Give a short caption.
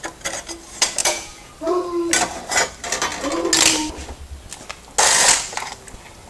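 Valve cover bolts coming off a Ford Zetec 2.0 engine.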